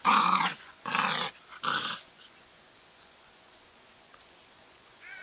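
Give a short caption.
Flat-Coated Retriever puppies growling as they play-fight.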